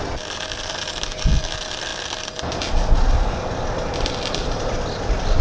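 MIG welder crackling and sizzling as it lays welds on a steel boat hull. The crackle changes abruptly twice, with a few low thumps underneath.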